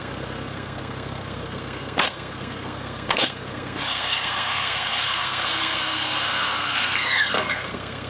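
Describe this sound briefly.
Pneumatic siding nailer firing nails into frozen green one-by boards.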